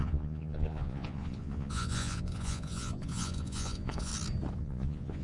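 Hoodie fabric rubbing and scraping over a body-worn camera's microphone, over a steady low rumble of wind and handling noise. A run of short scratchy rustles comes about two to four and a half seconds in.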